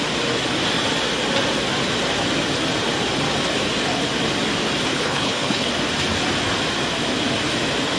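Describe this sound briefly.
Steady, even, hiss-like din of a large hall full of people, with a few faint voices rising out of it now and then.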